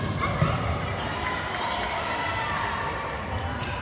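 A basketball bouncing on a gym floor, with irregular low thumps under the steady chatter of a crowd.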